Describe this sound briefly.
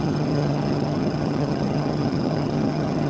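Steady flight-deck noise of a Boeing 737-300 taxiing in at idle: engine and air-conditioning hum with a constant high whine.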